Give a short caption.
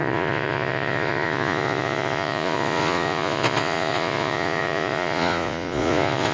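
Leaf blower running steadily at high speed.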